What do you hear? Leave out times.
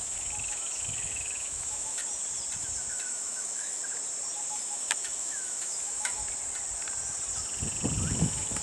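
A steady, high-pitched drone of insects from the roadside forest, with scattered short bird chirps.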